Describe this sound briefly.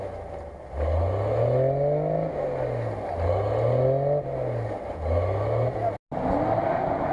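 SUV engine revving hard again and again.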